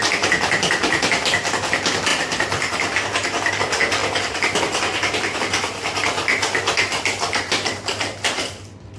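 Ice cubes rattling rapidly inside a metal cocktail shaker being shaken hard, stopping about eight and a half seconds in; a couple of single clicks follow shortly after.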